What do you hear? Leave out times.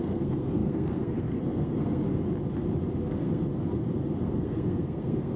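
Airbus A320-200 cabin noise in flight, heard from a window seat over the wing: the steady low rush of the jet engines and the airflow, even and unchanging.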